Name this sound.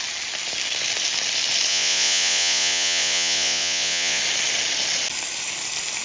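sizzling food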